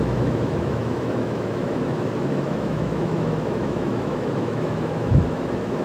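Steady background hiss of room noise, with a short low thump about five seconds in.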